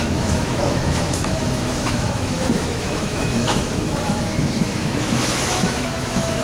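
Indoor riding-arena ambience: indistinct background voices over a steady low rumble, with a few light knocks.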